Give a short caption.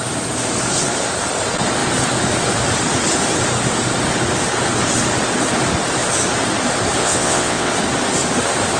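Compressed-air paint spray gun hissing steadily as it sprays black primer onto a truck cab.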